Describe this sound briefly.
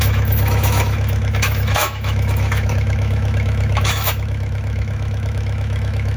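Old farm tractor's engine idling steadily.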